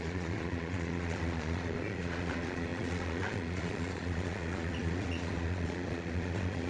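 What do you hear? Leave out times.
Freight train of PKP Cargo Falns hopper wagons rolling past at close range: a steady, loud rumble of steel wheels on the rails with wagon clatter, and a faint high steady tone over it.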